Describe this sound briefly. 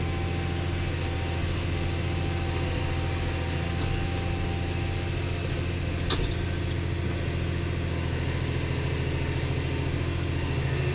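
New Holland T6030 tractor's diesel engine running steadily, heard from inside the cab.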